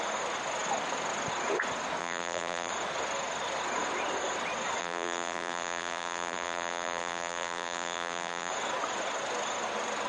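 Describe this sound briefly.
Black-bellied bustard giving one short, sharp pop.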